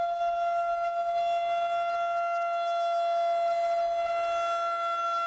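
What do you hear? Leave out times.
Federal Signal 2001-130 rotating electromechanical outdoor warning siren sounding a loud, steady single-pitch tone for a scheduled siren test, while its horn slowly turns on the pole.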